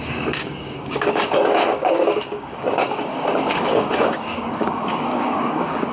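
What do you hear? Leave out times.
Drift trike rolling over tarmac and a concrete garage floor, its frame and wheels giving off many short knocks and rattles as it is moved into place.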